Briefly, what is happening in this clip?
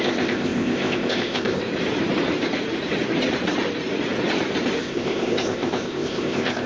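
HO-scale model freight train rolling along the track, its wheels making a rapid clickety-clack over the rail joints.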